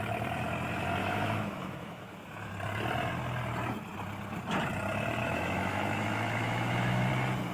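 Sonalika DI 750 III tractor's four-cylinder diesel engine labouring as it pulls a trolley. It dips about one and a half seconds in and builds again but struggles to pick up revs, a lack of power whose cause the owners can't find. A sharp knock sounds about four and a half seconds in.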